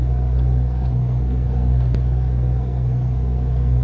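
Mercedes-Benz Actros truck's diesel engine idling steadily in neutral, heard from inside the cab, with a faint click about two seconds in.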